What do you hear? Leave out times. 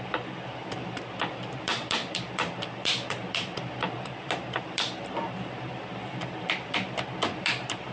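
Large kitchen knife mincing raw chicken on a plastic cutting board.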